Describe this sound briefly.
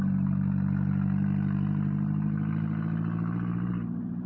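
Vehicle engines pulling round a hairpin bend.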